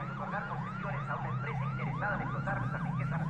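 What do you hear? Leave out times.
A siren sweeping quickly up and down in a fast, repeating yelp, over a steady low hum.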